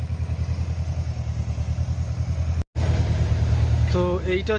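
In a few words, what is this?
tractor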